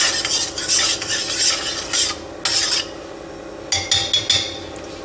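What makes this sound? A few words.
spoon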